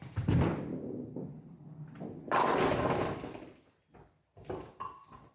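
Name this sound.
bowling ball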